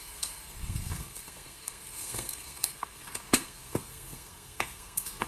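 A dozen or so scattered light clicks and taps, irregular and sharp, over a steady low background, with a brief low rumble about half a second in.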